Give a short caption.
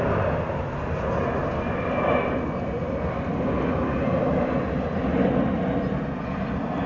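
Boeing 747 jetliner passing overhead.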